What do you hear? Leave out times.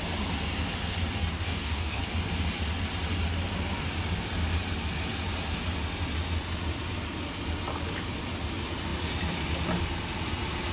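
Magpie goose shashlik skewers sizzling on a hot grill pan over a steady low rumble.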